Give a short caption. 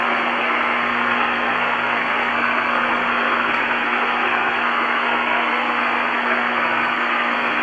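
Steady hiss of an open audio channel with a constant low hum and a faint high whine.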